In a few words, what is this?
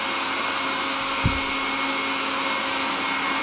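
robot vacuum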